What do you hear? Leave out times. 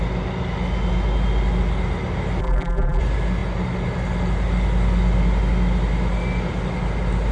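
Harbour tugboat's diesel engine running under load as it pushes against a cargo ship's hull.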